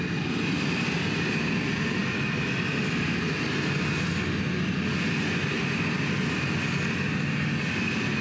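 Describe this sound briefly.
Construction-site noise of jackhammers and grinders played back over loudspeakers.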